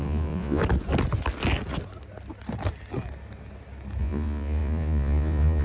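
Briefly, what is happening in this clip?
Small boat motor running with a low, steady rumble.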